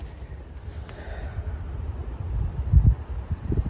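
Low rumble of handling noise on a handheld microphone, with a dull thump about three seconds in.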